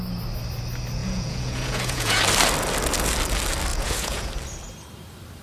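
Outdoor nature ambience with insects chirping, and a rustling, crackling noise that starts about one and a half seconds in and fades out near the end.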